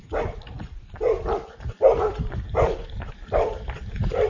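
A dog barking repeatedly, about six short barks less than a second apart, over a low rumble.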